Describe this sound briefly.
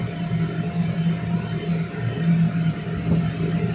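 Electric blower keeping an inflatable bounce house inflated, running with a steady low hum and a faint high whine, heard from inside the inflatable.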